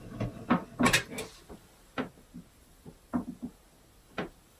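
Manual caulking gun clicking and knocking as it is squeezed and handled while laying a bead of caulk: a string of irregular short clicks, the sharpest about a second in.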